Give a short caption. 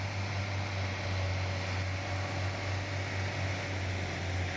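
Large farm tractor diesel engines running hard, led by a John Deere 7800 pulling a heavy cultivator, with a steady deep engine note.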